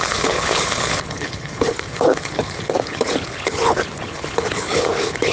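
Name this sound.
frying onions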